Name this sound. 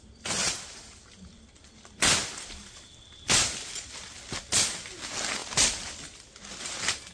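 machete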